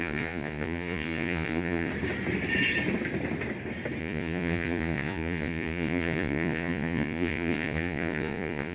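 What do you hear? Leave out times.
Loaded covered hopper cars of a grain train rolling past, a steady rumble and clatter of steel wheels on the rails. A few brief, faint wheel squeals come through now and then.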